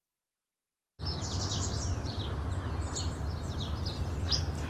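Complete silence for about a second, then outdoor ambience: birds chirping repeatedly over a steady low rumble.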